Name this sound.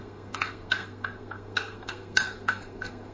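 spoon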